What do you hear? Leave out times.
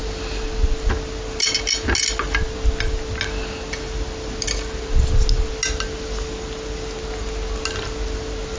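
Scattered light clicks and clinks of a metal spoon against ceramic dishes.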